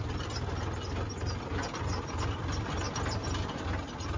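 Tractor diesel engine running at low speed with a pulsing throb, over a continual irregular clicking and rattling.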